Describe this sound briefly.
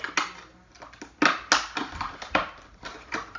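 Scattered clicks and knocks of small objects being handled on a desk.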